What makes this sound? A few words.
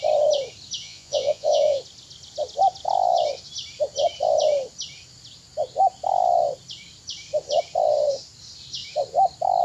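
dove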